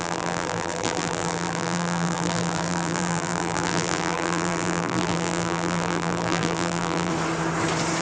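Corrugated-carton printing and slotting machine running: a steady mechanical hum with a constant low tone, joined about three seconds in by a stronger higher tone.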